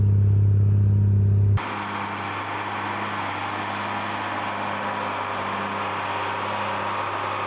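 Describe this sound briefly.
Mercedes-Benz Unimog U1700L's six-cylinder turbo-diesel engine pulling steadily under load up a steep sandy climb.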